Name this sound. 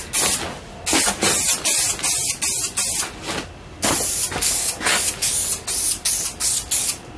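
spray can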